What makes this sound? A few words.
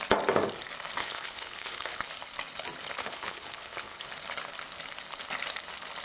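deep frying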